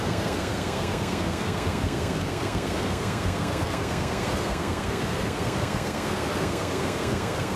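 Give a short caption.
Propeller wash of the Mesabi Miner, a 1000-foot Great Lakes bulk carrier, churning close by: a loud, steady rush of water with a low hum under it.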